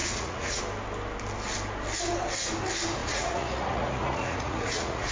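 Double-edge safety razor (Green Cult, with a Wizamet Super Iridium blade) scraping through lather and stubble on the neck in short, quick strokes, about two to three a second, in little runs with brief pauses between them.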